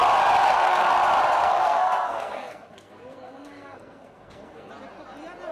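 A large crowd cheering and shouting loudly, then dying down after about two and a half seconds into scattered chatter.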